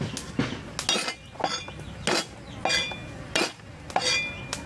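Cleaver chopping down through garlic cloves onto a thick wooden chopping block: about eight sharp knocks, one every half to three-quarters of a second, each with a brief metallic ring from the blade.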